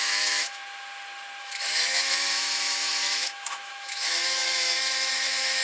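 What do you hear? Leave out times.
Sewing machine on a quilting frame stitching.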